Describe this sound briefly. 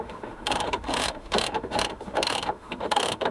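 Hand socket ratchet clicking in quick runs of back-and-forth strokes as bolts are tightened.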